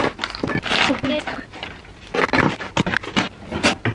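Rustling and clattering of stored household items being handled and pulled out, with a string of short sharp knocks, a cluster of them around three seconds in.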